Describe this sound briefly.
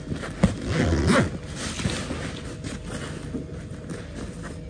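Backpack zipper being pulled along its track in three short runs.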